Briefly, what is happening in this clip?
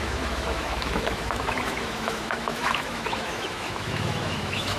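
Ducklings peeping in short, high chirps.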